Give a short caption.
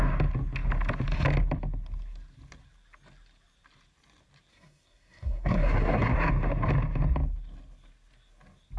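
Water sloshing and splashing around a small boat being put in on a river, in three bursts.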